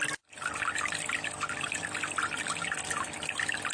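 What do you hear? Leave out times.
Water trickling and splashing steadily into an aquarium, over a low steady hum.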